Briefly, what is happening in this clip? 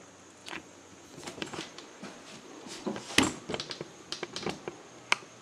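Scattered soft clicks and knocks, handling noise and footsteps as the camera is carried back from the window, over a faint steady high-pitched tone.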